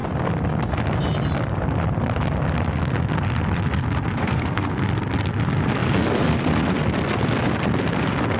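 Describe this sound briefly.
Wind rushing and buffeting over the microphone while riding a scooter at speed, mixed with the vehicle's road noise.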